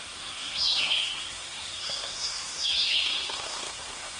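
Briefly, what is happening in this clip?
Woodland birds singing.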